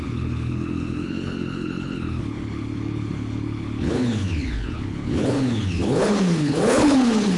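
Triumph Daytona 675's inline three-cylinder engine idling steadily just after starting. About three and a half seconds in it is revved in several quick throttle blips, its pitch rising and falling with each.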